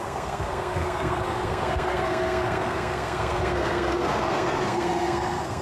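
Distant engine hum with a droning tone that swells around the middle and eases off near the end.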